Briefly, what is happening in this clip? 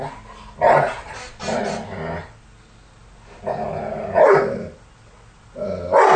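A dog barking.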